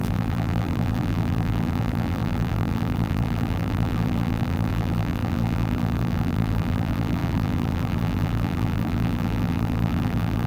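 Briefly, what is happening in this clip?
Vehicle engine idling: a steady low hum that holds unchanged throughout.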